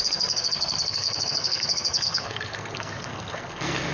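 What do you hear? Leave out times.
White-rumped shama (murai batu) singing.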